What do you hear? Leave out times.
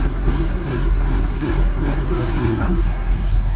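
Pickup truck engine held at a steady high rev through a burnout, its rear tyres spinning in place on the pavement.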